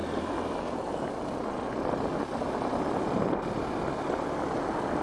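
Wind rushing over the microphone of a moving motorcycle, with the engine running underneath.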